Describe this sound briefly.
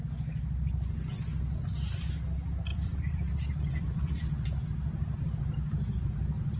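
Steady high-pitched buzz of a summer insect chorus.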